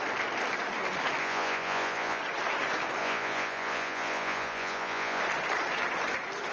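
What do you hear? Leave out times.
A large audience of several hundred people applauding a speech, steady and unbroken for a long stretch.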